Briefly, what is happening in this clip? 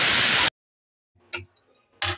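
Water pouring into a pressure cooker full of rice and potatoes.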